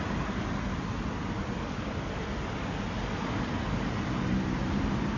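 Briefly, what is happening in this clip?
Outdoor street ambience of road traffic.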